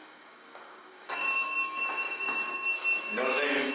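A bell struck once about a second in, ringing on for several seconds in a few steady tones.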